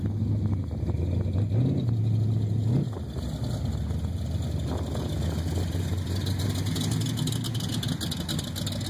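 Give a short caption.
Deep, loud V8 engines of a modified Camaro and a hot rod coupe running at a lumpy idle as they roll slowly.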